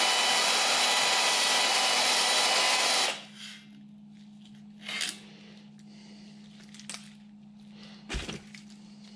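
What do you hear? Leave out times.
Drill-driven cylinder hone spinning in the oiled bore of an excavator track adjuster cylinder, taking the rust off the seal seat.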